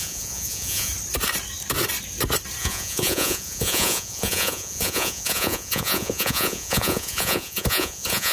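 Gloved hand scraping and scooping dry, loose soil out of a small hole: a run of irregular scratchy rubs that stops shortly before the end.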